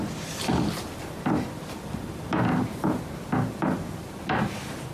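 Plastic spatula knocking and scraping against a glass bowl as a thick slime mixture of glue, detergent and flour is stirred, in irregular short knocks about once or twice a second.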